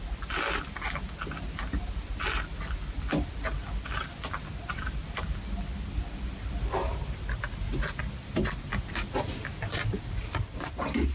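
Irregular small clicks and light taps in a confined space, the loudest about half a second in and another near the end: a hand brushing and tapping the damp inside of the boat's hull.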